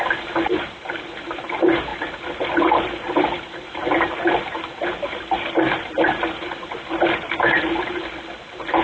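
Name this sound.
water on hull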